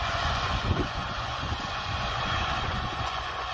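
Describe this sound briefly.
Kubota M6040SU tractor's four-cylinder diesel engine running steadily as the tractor pulls a disc harrow through dry soil.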